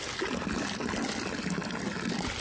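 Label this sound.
water pouring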